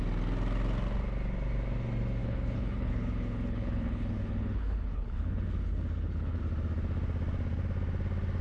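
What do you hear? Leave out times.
Honda CRF1100L Africa Twin's 1084 cc parallel-twin engine running under way at steady revs.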